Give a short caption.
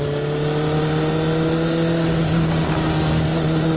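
Sport motorcycle engine heard from the rider's seat, accelerating.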